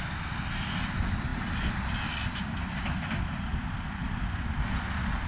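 Steady low rumble with a hiss of outdoor background noise, without a clear start or stop.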